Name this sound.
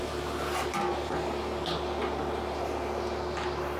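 welder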